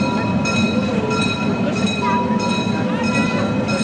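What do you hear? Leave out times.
Narrow-gauge steam train running, heard from an open wagon within the train.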